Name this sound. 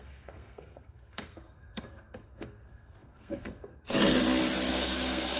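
power ratchet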